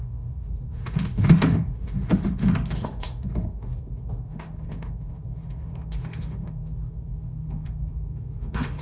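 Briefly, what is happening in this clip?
A cat batting and pouncing on a small catnip toy mouse on a wooden floor: light taps and scuffs.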